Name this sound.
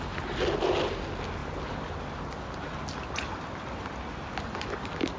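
fish food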